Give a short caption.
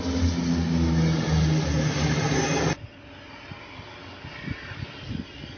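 Canadair CL-415 water bomber's twin turboprop engines as it flies low overhead.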